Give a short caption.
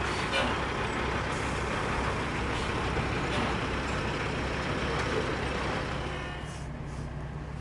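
Heavy diesel dump truck engine running steadily.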